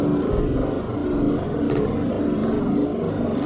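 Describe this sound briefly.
Steady low mechanical hum with a constant pitch.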